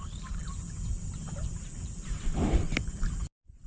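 Outdoor natural ambience: scattered short bird chirps over a steady high-pitched drone, with a brief rustle and a click near three seconds. The sound cuts out abruptly at about three and a half seconds.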